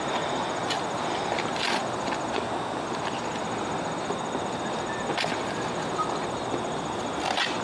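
A steel shovel working loose, freshly dug soil by hand to backfill a hole, with a handful of short, sharp scrapes and chops of the blade, the loudest about seven and a half seconds in.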